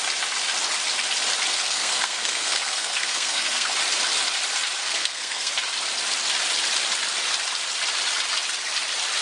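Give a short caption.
Steady rain falling, an even hiss of drops striking the ground and puddles.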